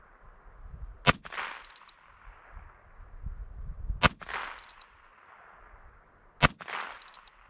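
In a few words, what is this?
revolver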